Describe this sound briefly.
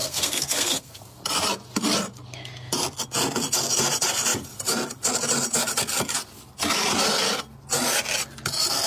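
A metal scraper blade rasping over thick frost built up on the walls of a chest freezer.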